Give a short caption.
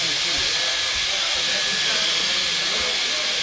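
Milwaukee handheld paddle mixer running steadily at speed, a loud even motor whine and hiss as it stirs traffic-coating material in a pail.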